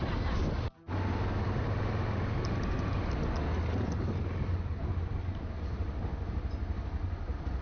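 Police motorcycle engine running with a steady low hum as the bike rides, with road and wind noise picked up by the rider's onboard camera. The sound drops out briefly about a second in, then carries on.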